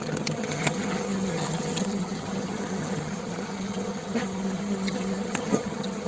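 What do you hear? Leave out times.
Uruçu amarela stingless bees buzzing at an opened hive box, a steady hum from many bees of a strong colony, with a few faint clicks.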